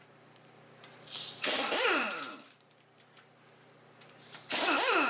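Large impact wrench run in two bursts of about a second each on the sump bolts of an Onan opposed-twin engine, the pitch falling through each burst, to break the bolts loose.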